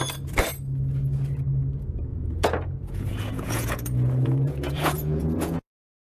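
Clinks and clatters of small hard objects being moved about during clean-up, a handful of sharp knocks spread through, over a steady low hum. The sound cuts off abruptly about five and a half seconds in.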